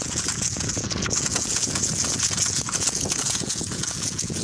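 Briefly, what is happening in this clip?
Wind rushing over the microphone of a bike-mounted or handheld camera, with the mountain bike rattling and knocking over a bumpy dirt trail: a steady low rumble dotted with many small clicks.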